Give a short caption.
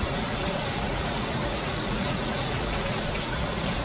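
Shower running: a handheld shower head spraying water in a steady hiss.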